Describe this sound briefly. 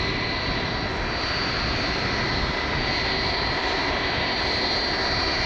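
Boeing 757's twin turbofan engines at taxi idle, a steady jet whine with high held tones over a broad rushing noise.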